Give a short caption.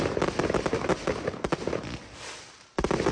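Aerial fireworks firing in rapid salvos, a dense run of launches and bursting shells.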